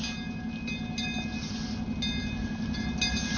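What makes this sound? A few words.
steam locomotive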